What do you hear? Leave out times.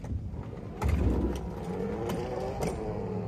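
Walk-behind lawn mower, engine off, rolled down a metal mesh trailer ramp.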